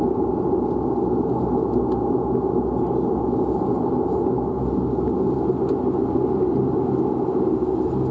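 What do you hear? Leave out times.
Dash 8 Q400's Pratt & Whitney PW150A turboprop and its propeller running at idle with the aircraft stationary, heard inside the cabin beside the engine as a steady drone with a hum of several steady tones.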